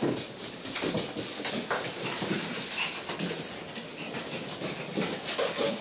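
Chinese crested puppies playing, with short yips and whimpers and their claws clicking and scrabbling on a hardwood floor.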